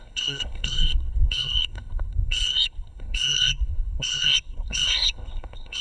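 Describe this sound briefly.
Osprey calling at the nest with food-solicitation calls to its mate.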